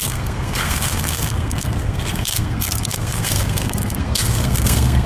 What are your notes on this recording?
Stepping on branches and leaves